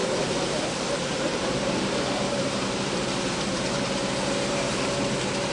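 Self-loading concrete mixer's engine running steadily, a constant drone, while the machine discharges concrete down its chute.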